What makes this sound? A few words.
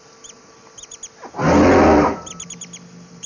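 elephant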